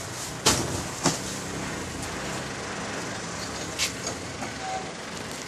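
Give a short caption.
Steady hum of idling truck engines in a busy loading yard.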